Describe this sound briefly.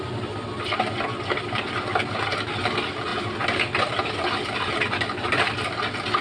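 Wire whisk beating thin batter in a plastic bowl: a rapid, uneven run of clicking and swishing as the wires hit the batter and the bowl's sides.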